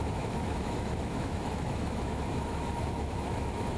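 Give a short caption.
Piston engine and propeller of a single-engine light aircraft droning steadily, heard inside the cabin during the descent to the runway.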